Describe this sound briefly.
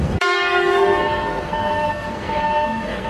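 Running rumble heard from aboard an E8 series Yamagata Shinkansen train.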